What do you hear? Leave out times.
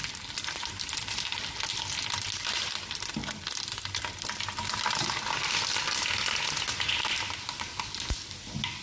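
Hot oil sizzling and crackling in a frying pan as pieces of food are fried and turned with metal tongs, with small clicks of the tongs.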